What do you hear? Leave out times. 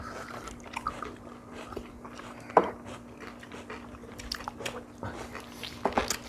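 People eating: biting and chewing, with crisp lettuce wraps crunching and chopsticks clicking on dishes.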